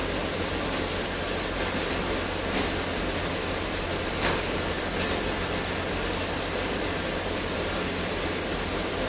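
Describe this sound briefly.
Cable-making machinery running steadily: a constant drone with a low hum under it and occasional light clicks.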